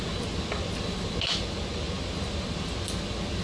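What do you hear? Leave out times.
Scattered small clicks and taps of a hex driver and plastic RC car parts being handled while a screw is taken out of the chassis.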